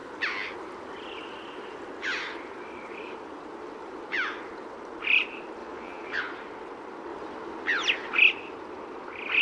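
Short bird calls repeated every second or two, some quick falling whistles and some brief chirps, over a steady background hiss.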